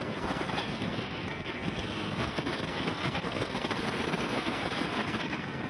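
Strong storm wind buffeting the microphone: a loud, steady, rough rush of wind noise.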